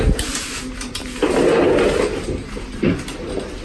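Rustling of denim jeans being pulled up and rolled above the knees, with a few soft knocks of handling.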